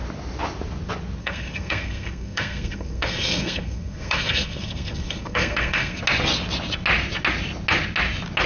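Chalk tapping and scraping on a blackboard as a line is written, with a quick run of sharp taps in the second half.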